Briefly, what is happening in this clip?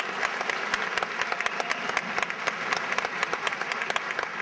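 Concert audience applauding, a dense, steady mass of clapping that keeps going without a break.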